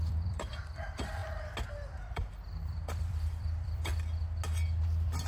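A hoe blade chopping into hard, compacted old potting soil, about nine strikes a half-second to a second apart, the loudest about two seconds in. The soil is being broken up into loose crumbs so it can be reused.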